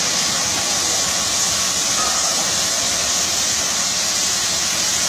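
High-pressure water jets of an automatic car wash machine spraying a car: a steady hiss of spray.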